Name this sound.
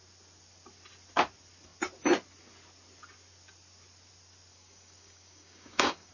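scissors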